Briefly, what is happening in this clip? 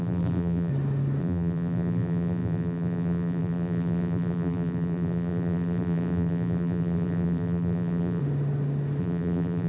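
Steady drone of engine and road noise heard from inside a vehicle's cabin cruising at high highway speed, with a constant low hum.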